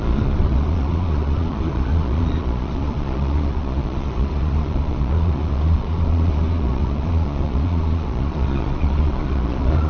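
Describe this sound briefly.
Heavy demolition excavator running as a steady low rumble, heard through window glass, with no distinct crunches or impacts standing out.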